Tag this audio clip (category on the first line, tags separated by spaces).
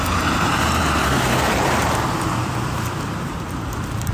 Sound effects > Vehicles
car field-recording tampere